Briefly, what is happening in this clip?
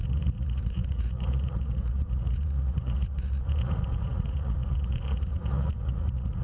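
Wind rushing over the microphone of a bike-mounted action camera, with steady road rumble from a road bike riding at race speed on asphalt.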